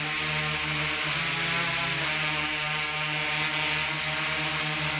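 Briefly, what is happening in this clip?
Quadcopter's four brushless motors and propellers whirring together, their pitch wavering slightly as the flight controller balances the craft, with a steady high whine over them.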